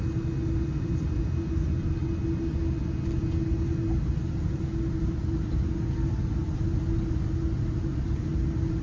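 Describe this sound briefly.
Steady rumble and constant hum inside the cabin of a Boeing 787-9 Dreamliner taxiing on the ground, with a faint steady high whine above it.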